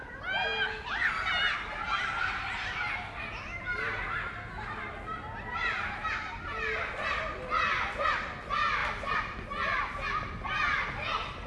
Près de la cour de récréation de l'école primaire Waldeck Rousseau beaucoup de cris d'enfants comme toujours dans ces lieux.